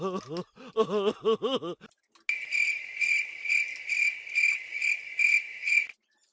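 A woman's voice making short, wavering rising-and-falling sounds for about two seconds. Then a cricket chirps in a steady rhythm, about three chirps a second, and stops suddenly about a second before the end.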